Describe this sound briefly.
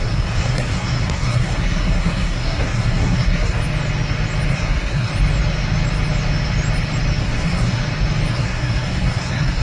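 Home-built 3D printer printing at fine layer height: a steady mechanical hum and whine from its stepper motors and radial blower cooling fan.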